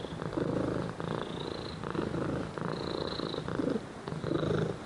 Sound effects > Animals
Cat Purring
A cat is purring happily after dinner
cat, pet, purring, kitty, kitten, purr, pets, cats